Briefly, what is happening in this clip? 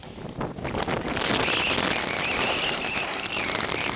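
Rushing wind on the microphone of a snowboarder riding downhill, mixed with the board's base and edges hissing and scraping over packed snow.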